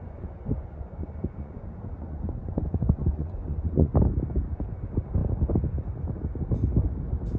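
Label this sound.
wind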